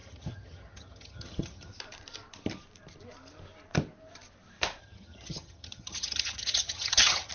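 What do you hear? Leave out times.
Foil card-pack wrapper crinkling as it is handled and torn open.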